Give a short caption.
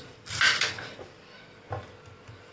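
Kitchen knife slicing through a peeled cassava (tapioca) root into thick rounds. Each stroke ends in a sharp knock on the cutting board.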